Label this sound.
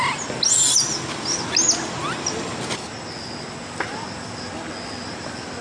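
monkey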